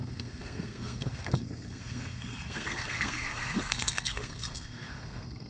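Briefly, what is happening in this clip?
Fishing kayak on the water.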